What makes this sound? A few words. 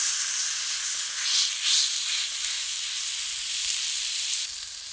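frying steak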